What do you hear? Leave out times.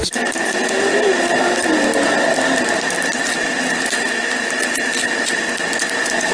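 Flexcut detail knife paring soft basswood: faint scratchy slicing with many small clicks as thin shavings are cut away while rounding out the carving.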